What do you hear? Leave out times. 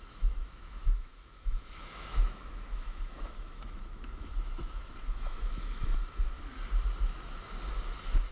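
Surf and churning water washing around a stand-up paddleboard.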